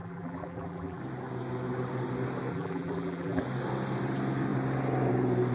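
A motor running with a steady low hum, growing gradually louder.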